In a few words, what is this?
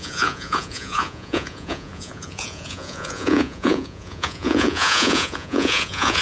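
ice chewing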